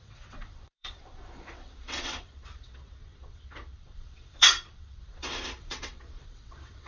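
Scattered short knocks and handling noises in a small room over a low hum, with one sharp, loud knock or clink about four and a half seconds in.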